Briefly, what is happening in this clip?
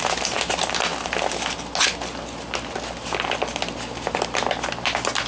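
Foil-backed Mylar food pouches crinkling as they are handled, in irregular bursts with a few sharp clicks.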